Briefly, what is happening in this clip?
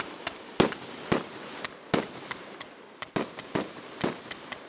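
Pyromooi E5628 'Night Shock' firework battery firing a long volley.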